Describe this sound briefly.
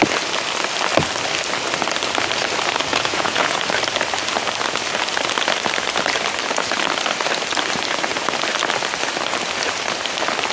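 Steady rain falling, a dense patter of drops.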